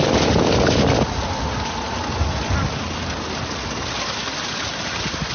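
Steady rush of splashing water, loud for about the first second and then dropping suddenly to a quieter hiss.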